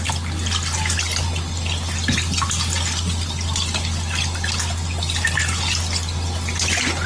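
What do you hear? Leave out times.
Water splashing and dripping in a stainless-steel sink as fish are handled and rinsed by hand, with scattered sharp clicks and knocks.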